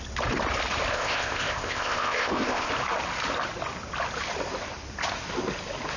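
Water splashing and sloshing as a person wades into a shallow stream, starting about half a second in, with a few sharp knocks among it.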